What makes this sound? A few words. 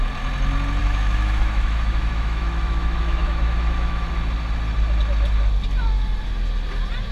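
vehicle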